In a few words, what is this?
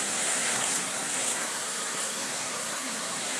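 surf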